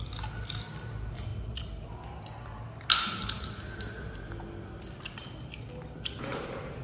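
Sharp clicks and cracks of a young macaque cracking sunflower seed shells with its teeth, the loudest pair about three seconds in, with softer clicks of seeds shifting on the plate.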